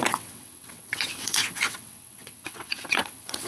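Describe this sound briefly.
Crinkly rustling of props being handled close to the microphone.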